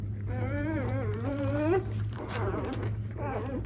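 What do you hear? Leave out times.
Newborn Labrador puppies whimpering and squealing, a few long, wavering, high calls one after another, over a steady low hum.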